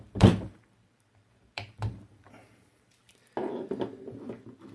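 Two sharp knocks, the first and louder one about half a second in, as a Mahle wrist pin clip tool is pushed against a piston to press a wrist pin circlip into its groove; the clip has not seated. Near the end comes a stretch of rustling handling noise as needle-nose pliers are picked up from the bench.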